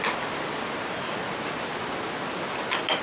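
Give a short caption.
Scattered sharp clinks and knocks of steel on steel as a machined steel clamp piece is loosened from a metal shaper's vise with a wrench and handled.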